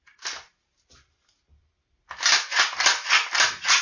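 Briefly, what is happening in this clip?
GHK AKS-74U gas blowback airsoft rifle firing, each shot a sharp crack with the bolt slamming back. It starts with single semi-auto shots, a few of them in quick pairs and triples.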